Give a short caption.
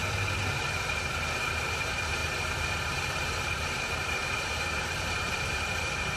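Steady rush of garden-hose water spraying through a clear Rhino Blaster tank-rinser fitting into a clogged RV black tank's sewer outlet, a constant hiss with a faint high whine.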